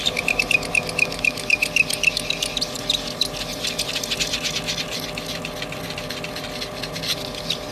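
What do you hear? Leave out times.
Melamine sponge rubbed rapidly back and forth over the glass of an iPhone LCD panel, scrubbing off leftover polariser glue. It makes several spells of quick, high squeaky rubbing strokes.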